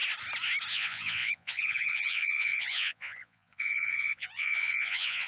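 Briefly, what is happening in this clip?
Recorded quail calls played through a loudspeaker as a hunting lure: a fast, dense chatter of calls with a steady high whistle-like tone running through long stretches.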